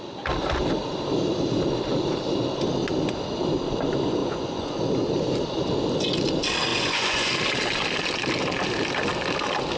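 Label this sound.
frying eggs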